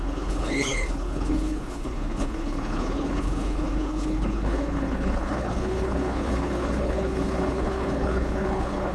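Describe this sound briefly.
1975 Ford 550 backhoe's diesel engine running hard, its pitch dipping and rising several times as the loader works to lift a heavy load.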